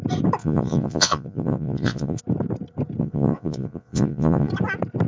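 Close-up crunching and chewing of unripe carabao mango slices, an irregular run of crisp bites and chews, with brief voice sounds near the start and about four and a half seconds in.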